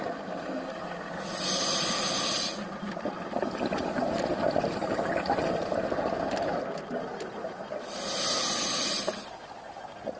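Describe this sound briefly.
Scuba diver breathing through a regulator: four slow inhalations, each a short hissing rush, with long stretches of bubbling exhaust bubbles between them.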